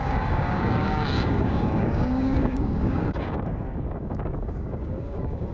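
Wind buffeting the microphone over a moving cattle herd, with a cow bawling about two and a half seconds in.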